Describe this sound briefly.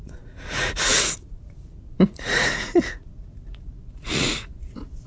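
A person breathing audibly.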